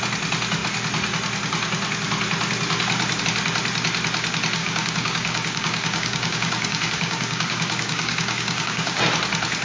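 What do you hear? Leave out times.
Diesel injection-pump test bench driving a Mercedes six-cylinder inline injection pump: a steady mechanical run with a hissing top.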